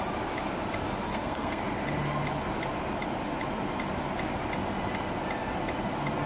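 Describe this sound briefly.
Steady, regular ticking over a constant background rumble and hiss, with a few sharper clicks here and there.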